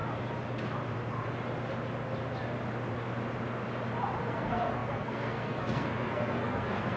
Cinco de Mayo urban cookout
a Cinco de Mayo celebration and cookout in an urban neighborhood